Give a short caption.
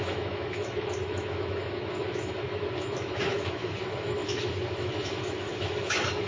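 Onions and spices frying in oil in a steel pan: a soft sizzle over a steady low hum, with a few clinks and scrapes of a metal spatula on the pan.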